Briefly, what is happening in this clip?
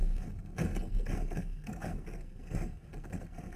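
A Sunfish sailboat under way: a steady low rumble with irregular knocks and slaps of water against the hull, heard muffled through a waterproof camera housing mounted on the boat.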